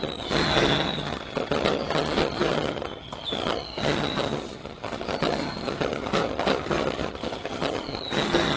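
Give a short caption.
Fireworks going off densely: rapid crackling and bangs.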